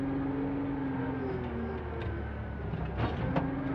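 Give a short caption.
JCB 3CX backhoe loader's diesel engine running hard, heard from the operator's seat.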